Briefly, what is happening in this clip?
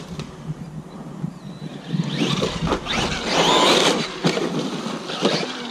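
Traxxas Maxx RC monster truck driving on pavement in repeated surges of throttle, its brushless electric motor whining, with the hard plastic wheelie-bar wheels scraping and squealing on the road surface, which sounds horrible.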